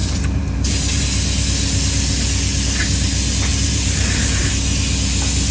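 Steady hiss with a low hum underneath, with no distinct event.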